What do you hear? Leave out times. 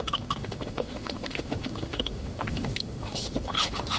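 Close-miked chewing and mouth sounds of a person eating, with many small wet clicks and smacks.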